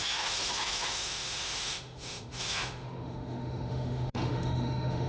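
Compressed-air spray gun in a powder-coating booth hissing in one steady blast for about two seconds, then two short bursts; after that a quieter steady hum.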